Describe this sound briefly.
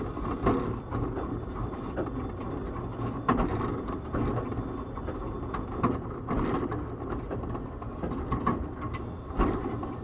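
Narrow-gauge steam locomotive Palmerston running, heard from the footplate, with two short whistle blasts.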